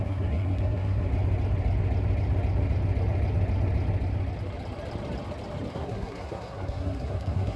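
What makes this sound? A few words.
truck engine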